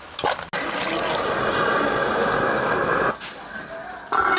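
Pot of curry goat sizzling and steaming as a metal skimmer stirs it, a dense hiss for about two and a half seconds. Near the end an aluminium pot lid scrapes and rings as it is set on a pot.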